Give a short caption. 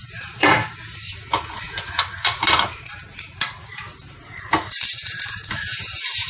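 Bánh khọt batter sizzling in the wells of a pan while a metal spoon clicks and scrapes against the pan, lifting out the cooked pancakes.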